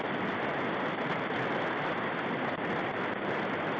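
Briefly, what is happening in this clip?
Shallow river rapids rushing steadily over rocks, an even, unbroken roar of water.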